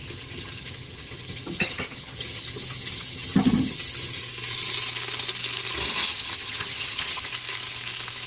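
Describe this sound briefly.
Cumin seeds sizzling in hot oil for a tadka, the tempering step for dal.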